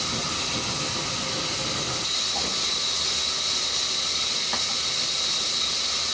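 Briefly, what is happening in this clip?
Large sawmill band saw cutting a mango log: a steady high-pitched whine over a hiss of the blade running through the wood.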